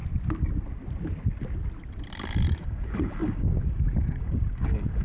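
Wind buffeting the microphone over waves lapping against a small open boat, with scattered light knocks. A brief higher-pitched sound comes about two seconds in.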